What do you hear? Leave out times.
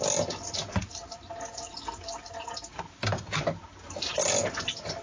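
Water pumped by a newly installed Whale Gusher foot pump gushing from the galley faucet into a stainless steel sink on its first run, coming in surges that swell and fade.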